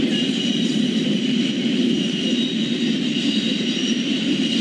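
A RoadRailer freight train rolling past: a steady rumble of wheels on rail with a steady high whine above it.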